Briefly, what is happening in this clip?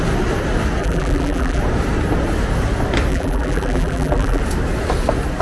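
Urban street ambience in a narrow alley.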